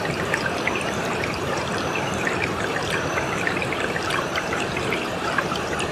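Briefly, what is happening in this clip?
Water flowing and trickling steadily, a river ambience.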